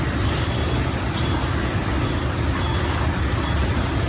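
Steady low hum of workshop background, with faint brief handling noises as the pump's aluminium impeller is unscrewed by hand from its shaft.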